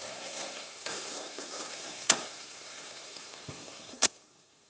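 Wooden spatula stirring and scraping thick, bubbling coconut-jaggery filling in an aluminium kadai, over a steady sizzle, as the filling is cooked down until it comes together without sticking. Two sharp knocks stand out, the louder one near the end, after which the sizzle drops to a faint hush.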